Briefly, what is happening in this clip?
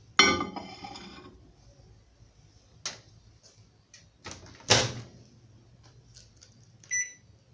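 Daewoo microwave oven loaded and started: a clatter as a mug is set on the turntable, a couple of thuds, four keypad beeps.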